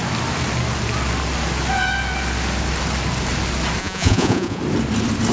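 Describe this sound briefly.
Aston Martin DBR2 race car's straight-six engine idling with a low, steady note.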